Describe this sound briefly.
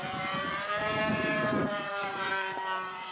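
Two-stroke Tower Hobbies .75 glow engine of a Great Planes Stick 60 RC plane in flight overhead.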